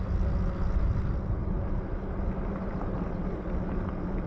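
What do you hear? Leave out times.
Electric e-bike motor whining while riding.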